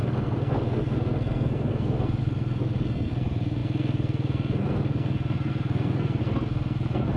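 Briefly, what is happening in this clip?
Motorcycle engine running steadily while riding, its pitch holding level with no revving up or down.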